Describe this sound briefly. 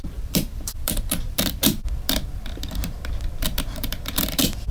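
Small magnet balls clicking and snapping against each other in quick, irregular succession as strands of them are laid onto a hexagonal tube of balls.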